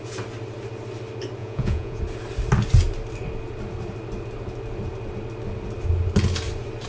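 Hands handling trading cards and a card envelope on a tabletop: a few soft knocks and rubbing sounds, with a faint steady hum underneath.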